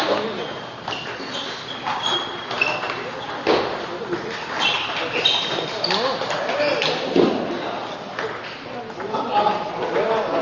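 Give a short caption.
A table tennis rally: the ball clicking off the paddles and bouncing on the table in a quick run of sharp ticks, repeated through several points. Voices talk in the background.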